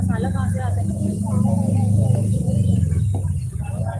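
Indistinct voices of people on and around the cricket field, over a steady low rumble.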